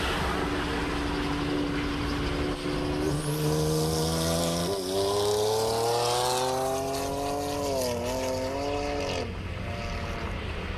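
Twin-turbo BMW 335i's N54 inline-six accelerating hard at highway speed. Its pitch jumps up twice, then climbs steadily with a brief dip before dropping away about nine seconds in. Heavy wind and road noise run under it throughout.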